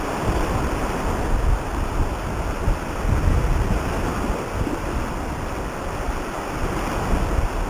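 Steady rushing wind noise, with irregular low gusts buffeting the microphone.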